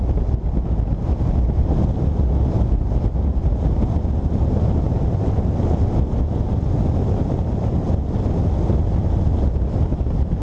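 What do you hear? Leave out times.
Steady wind buffeting the microphone at road speed on a 2006 Yamaha FJR1300 sport-touring motorcycle, with the bike's running engine and road noise underneath.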